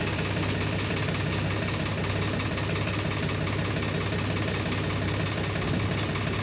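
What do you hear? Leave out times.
Tractor's diesel engine idling steadily.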